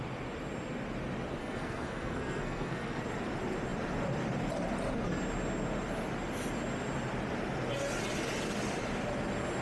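Metro train rumbling into the underground station, the noise slowly growing, with the wheels starting to squeal near the end as it brakes for the platform.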